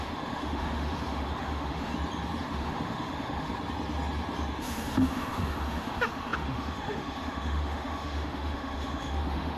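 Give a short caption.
Steady low engine-like rumble, with a few light clicks and knocks standing out above it.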